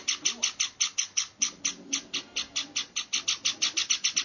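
Java sparrow chick begging in the nest while the parent feeds it regurgitated food: a fast, even run of sharp, high calls, about eight a second.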